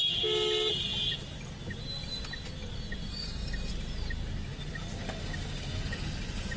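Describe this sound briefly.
Vehicle horns honking in town traffic.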